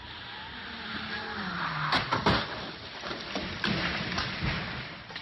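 Car speeding on a wet road, its tyres hissing through the water and its engine note falling, then a cluster of loud bangs about two seconds in as it crashes off the road, with smaller knocks after.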